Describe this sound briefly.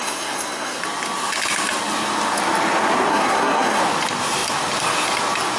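Small clicks, scrapes and light metallic rattles as a power door lock actuator is pried off its steel mounting bracket with a screwdriver and handled.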